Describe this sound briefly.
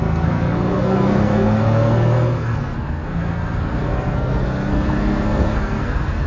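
Air-cooled 3.6-litre flat-six of a 1993 Porsche 964 Carrera 2 heard from inside the cabin under way, the revs climbing and dropping back several times as the car accelerates.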